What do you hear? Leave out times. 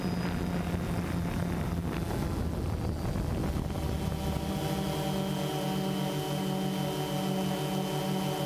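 DJI Phantom 2 quadcopter's electric motors and propellers buzzing, recorded close up by the GoPro on board, the pitch shifting several times as the motors change speed, with wind on the microphone.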